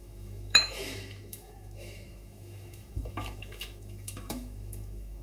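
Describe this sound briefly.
A utensil clinking against a ceramic serving bowl a few scattered times.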